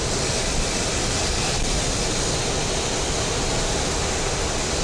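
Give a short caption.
Steady rushing airflow over a glider's canopy in gliding flight after tow release, with no engine running.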